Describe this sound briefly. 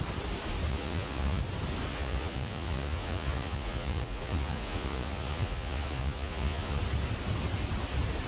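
Ocean surf washing against the shore in a steady rush, with wind buffeting the microphone and adding a low rumble.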